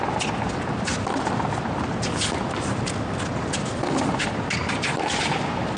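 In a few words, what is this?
tennis rally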